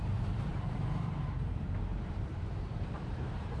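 A motor vehicle engine running steadily: a low, even rumble with no change in speed.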